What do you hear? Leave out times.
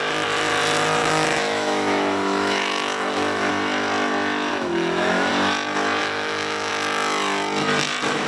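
Supercharged, methanol-fuelled VK Holden Commodore doing a burnout: the engine held at high revs, rising and falling again and again, over the steady hiss of the spinning rear tyres.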